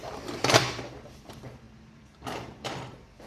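A sterling silver miniature car is handled and set down on a workbench. There is one sharp knock about half a second in, then a few softer knocks and scrapes near the end.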